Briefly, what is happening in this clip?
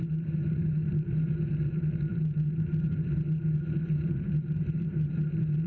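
Steady travel noise from a camera moving along a road: a constant low drone with wind and road rumble that does not change in pitch or loudness.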